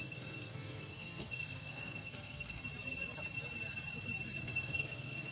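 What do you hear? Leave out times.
Insects droning continuously in the forest, a steady high-pitched whine that never breaks, over a steady low rumble.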